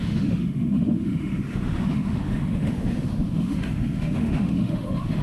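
Banger-racing buses' engines running, a loud continuous low rumble with a rough, rapid pulse, and a short steady hum near the end.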